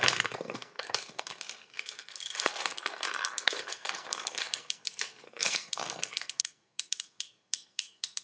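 Irregular crackling and crinkling noise that thins out near the end into separate sharp clicks with short silences between them.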